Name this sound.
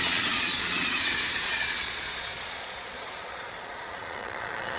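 electric train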